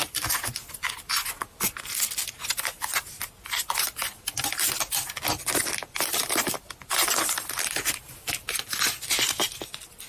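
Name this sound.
plastic packaging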